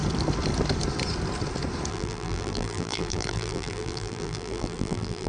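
Wind buffeting the microphone of a bike-mounted camera on a road bike, heard as a steady low rumble with tyre and road noise. There are a few light ticks, and two sharp clicks come about three seconds in.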